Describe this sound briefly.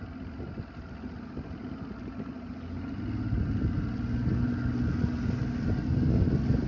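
Bass boat's outboard motor running under way.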